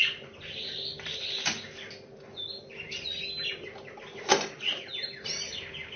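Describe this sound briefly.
Many small birds chirping and twittering densely and without pause, over a faint steady hum.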